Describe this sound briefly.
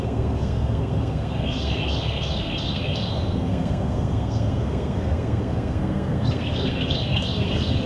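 Chevrolet 1500 pickup's engine idling with a steady low rumble.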